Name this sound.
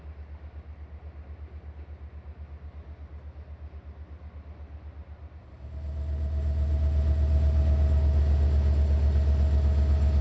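diesel locomotive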